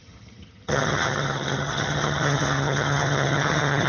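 A motor vehicle's engine running. It cuts in suddenly about a second in and its pitch rises slightly.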